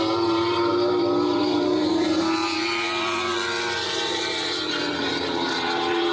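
MotoGP racing motorcycle's 1000 cc four-cylinder engine at high revs on the circuit. The engine note holds high, drops away between about two and four seconds in, then rises again near the end.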